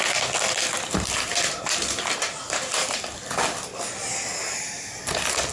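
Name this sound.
foil wrapper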